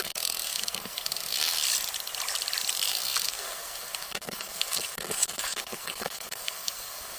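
Fishing reel being wound in short spells as a hooked fish is played close to the bank, with small scattered clicks in the second half.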